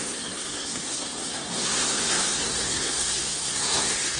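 Merguez sausages sizzling on a charcoal grill with flames flaring up through the grate: a steady hiss that dips briefly about a second in and comes back up.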